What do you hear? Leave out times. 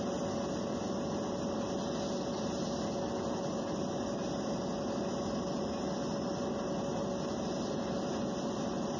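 City bus engine idling while the bus stands still, heard from inside the passenger cabin.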